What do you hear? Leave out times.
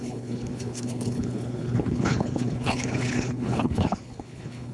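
Bass boat's electric trolling motor humming in spells, starting and stopping several times, under wind noise on the microphone.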